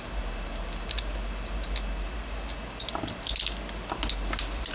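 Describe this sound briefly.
Light clicks and taps of small plastic parts and a metal rivet being handled and fitted together in a wire stripper.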